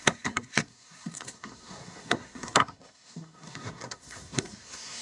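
Clicks and knocks from a timber folding dining table as its leaves are worked and lifted up on their pop-up arms, several sharp handling knocks with the loudest about two and a half seconds in.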